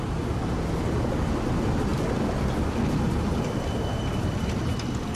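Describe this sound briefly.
Hess Swisstrolley 5 articulated trolleybus passing close by on cobblestones.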